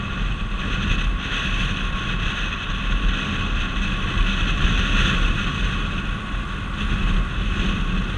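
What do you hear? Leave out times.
Motorcycle riding in traffic: the engine running under a steady rush of wind over the microphone, its pitch rising a few times as the bike speeds up.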